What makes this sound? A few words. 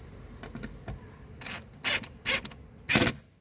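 power drill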